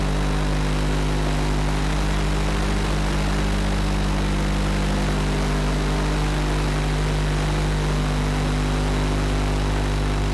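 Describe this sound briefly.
Quadcopter's electric motors and propellers running steadily in flight, heard through the camera on board as a loud, even hum.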